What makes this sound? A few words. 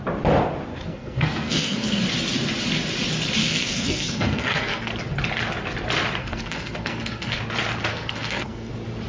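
running water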